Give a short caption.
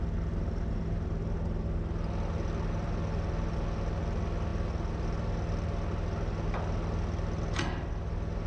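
Engine of an engine-driven welder on a service truck running at a steady speed, with a few sharp clicks from work on a steel excavator arm.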